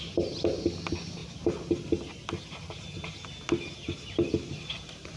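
Marker pen writing on a whiteboard: faint, irregular taps and short scratches as the letters are written.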